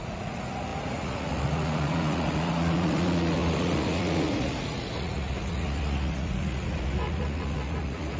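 Heavy diesel truck engines running, a steady low rumble with an engine note that swells to its loudest about three seconds in and then eases off.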